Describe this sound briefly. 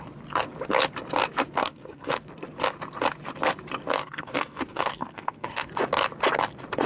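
Close-miked crunching and chewing of crisp rau tiến vua (celtuce stem strips), a rapid run of crackly bites that carries on without pause.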